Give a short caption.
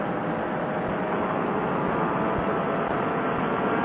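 A paramotor trike's Vittorazi Moster single-cylinder two-stroke engine and propeller running under power.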